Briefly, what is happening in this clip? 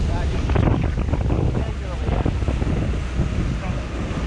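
Engine of a small Ferrari-styled speedboat running at speed on the sea, with wind buffeting the microphone and water rushing past the hull.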